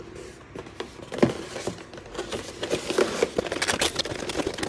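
A cardboard gift box being handled and its paper wrapping and tape peeled off: rustling, crinkling and small tearing sounds, getting busier after about two seconds.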